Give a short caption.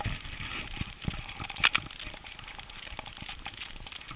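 A trail runner's footfalls on a dirt and gravel path.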